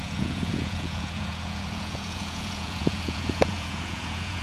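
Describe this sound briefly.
Reform Mounty slope tractor's engine running steadily while mowing, a constant drone.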